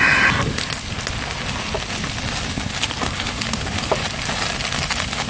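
Open cooking fire crackling over a steady hiss, with a few sharp pops, as pork roasts over it.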